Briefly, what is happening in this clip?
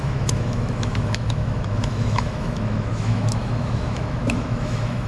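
A steady low mechanical hum with scattered light clicks and crinkles from window tint film being trimmed by hand with a blade.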